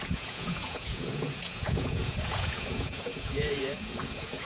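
Insects chirping: a steady, high-pitched, pulsing chorus of repeating chirps, over a low rumble with a few soft knocks.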